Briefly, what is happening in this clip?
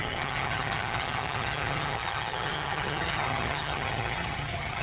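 Kubota tractor's diesel engine working under load as its front dozer blade pushes against a small tree, with scattered cracks and knocks as the trunk and roots give way.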